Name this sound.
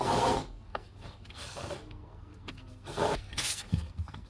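handling noise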